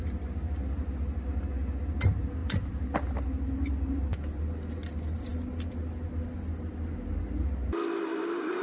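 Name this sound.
hammer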